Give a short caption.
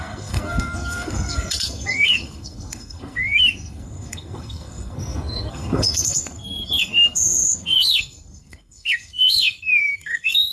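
Hill blue flycatcher singing: phrases of quick, clear whistled notes, many sliding down in pitch, broken by short pauses.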